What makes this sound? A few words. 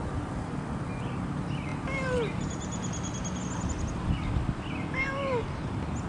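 cat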